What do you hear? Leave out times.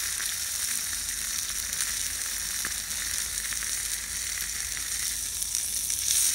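Meat sizzling faintly in a frying pan over a small wood-fired camp stove.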